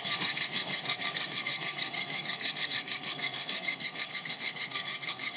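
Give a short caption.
Scratch-built live-steam Mallet garden-railway locomotive under steam on the bench for its first steam test.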